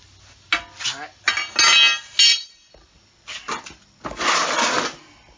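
Steel pry bar clanking and ringing against a stuck rear brake rotor and hub as it is levered to force the tight rotor off. A few sharp metallic clanks with ringing come about two seconds in, then a longer scraping rasp.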